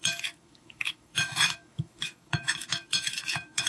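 A spoon clinking and scraping against a ceramic bowl while stirring a thick yogurt and spice marinade, in repeated irregular strokes, a few a second.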